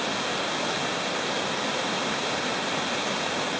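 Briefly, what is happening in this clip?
The South Umpqua River's falls: water pouring steadily over a broad, sloping bedrock ledge and churning into a pool below, an even, unbroken rushing.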